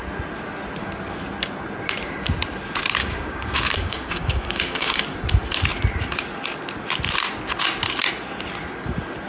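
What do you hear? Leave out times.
Plastic Banana Cube twisty puzzle being turned by hand.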